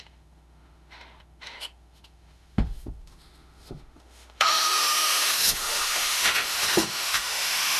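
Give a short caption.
Angle grinder with a thin cutoff wheel cutting through steel flat bar.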